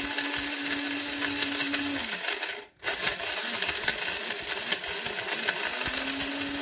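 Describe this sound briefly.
Small electric blade coffee grinder grinding dried Glass Gem corn kernels into cornmeal: a loud motor whine with the kernels rattling inside.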